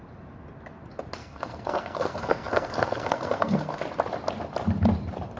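A group of people applauding, starting about a second in and dying away near the end.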